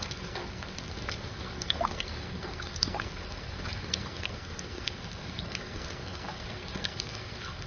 Rain water run-off dropping into a collection trough (plastic tub). Black-eyed bulbul calls. Zoom Q3HD in audio only mode. Internal mics.
Randburg, South Africa